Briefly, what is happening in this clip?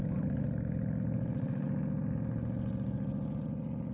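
A car engine running close by.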